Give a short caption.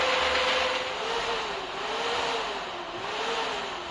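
The three 92 mm fans of a laptop cooling pad running at high speed: a loud, steady rush of air with a hum tone.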